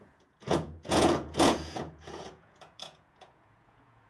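Cordless driver with a socket running in three or four short bursts, spinning out a 13 mm nut, then a few light clicks.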